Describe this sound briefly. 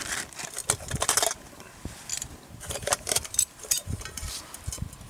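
Metal camp cookware and cutlery being handled, with scattered clinks and rattles in two busier spells.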